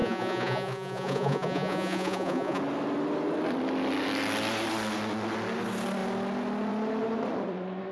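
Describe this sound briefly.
Several IMSA race cars, prototypes and GT cars, accelerating past one after another on a street circuit. Their engines climb in pitch through the gears with quick upshifts.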